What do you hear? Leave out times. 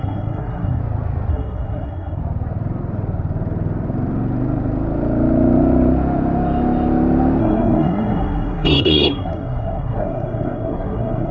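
Sport motorcycle running at low speed in slow town traffic, its engine pitch rising and falling as the rider works the throttle.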